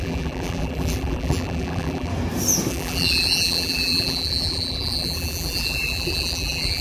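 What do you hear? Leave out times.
Passenger coaches of an arriving train rolling slowly past, with a steady rumble of wheels on rail.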